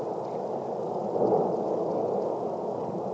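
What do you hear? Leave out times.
La Palma volcano's vent fountaining lava and spatter.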